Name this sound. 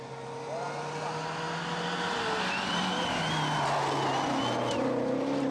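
rally car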